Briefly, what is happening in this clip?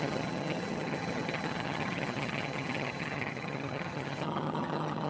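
Vehicle engines idling steadily, with voices in the background.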